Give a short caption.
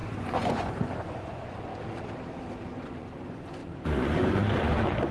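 Jeep engine running at low revs as the vehicle crawls over rock.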